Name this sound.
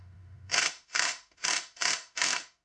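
impact wrench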